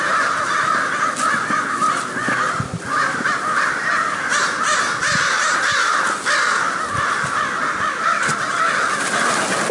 Bosque crows
Crows gather in huge numbers in the Bosque around Albuquerque
birds, crows, birdsong, forest, field-recording, nature, bird